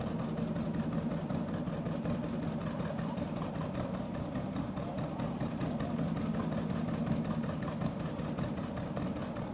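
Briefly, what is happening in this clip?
Vintage John Deere tractor's two-cylinder engine running slowly with an even, rapid pulsing beat.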